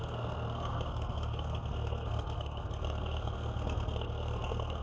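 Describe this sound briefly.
Antique farm tractor's engine running steadily at an even idle, with no revving.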